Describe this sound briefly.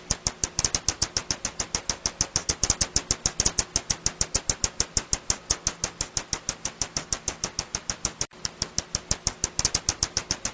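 Ussuri bat echolocation calls, brought down into the audible range, heard as a fast, even train of clicks.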